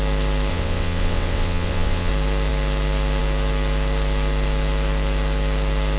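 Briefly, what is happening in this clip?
Steady electrical mains hum: a strong low drone with a stack of steady higher tones above it, picked up by the recording chain.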